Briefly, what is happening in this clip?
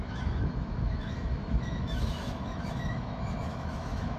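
Distant diesel-hauled freight train approaching, a steady low rumble of locomotives and wheels on the rail.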